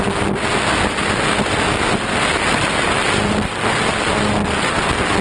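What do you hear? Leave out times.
Steady heavy wind rush over a camera mounted on a ParkZone Radian RC glider in flight. A faint hum rises and falls in pitch a few times.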